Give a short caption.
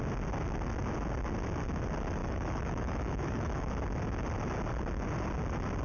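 Steady, loud wind rush over the microphone of a camera mounted outside a moving car, mixed with road and tyre noise, with no distinct engine note standing out.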